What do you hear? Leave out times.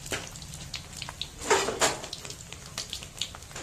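Small whole fish frying in hot oil in a wok.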